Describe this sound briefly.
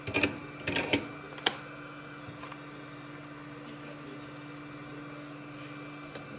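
Small clicks and taps of a soldering iron, tweezers and a flux bottle on a laptop circuit board, in a few short clusters, over a steady hum from the bench equipment.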